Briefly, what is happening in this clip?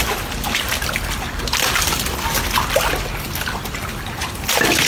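Farmed crocodiles scrambling over one another for food on a wet pen floor: water sloshing and trickling, with a handful of sharp knocks.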